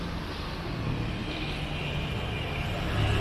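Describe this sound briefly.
Street traffic.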